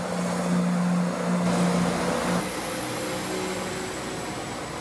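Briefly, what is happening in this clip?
London Midland Class 170 Turbostar diesel multiple unit running past the platform, its underfloor diesel engines giving a steady droning note over the rolling noise of the train.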